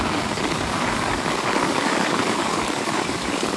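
Very heavy rain pouring down on a street and parked cars: a dense, steady hiss of rain on wet pavement.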